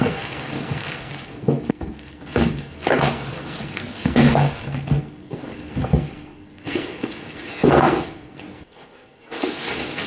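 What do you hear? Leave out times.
Plastic-wrapped vacuum cleaner parts being taken out of their box and put down on a table: plastic bags rustling and crinkling, with several dull thuds as pieces are set down.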